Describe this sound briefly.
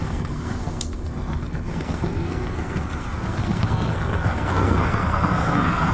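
Märklin Z-scale 0-6-0 steam tank locomotive model running on its track, a steady whir of its small electric motor and gears. It grows louder as the locomotive comes close and fades as it runs to the far side of the loop.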